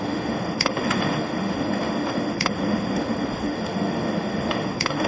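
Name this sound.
computer mouse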